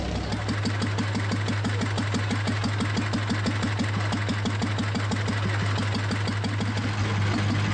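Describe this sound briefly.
Old stationary farm engine running steadily.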